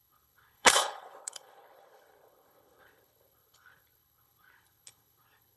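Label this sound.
revolver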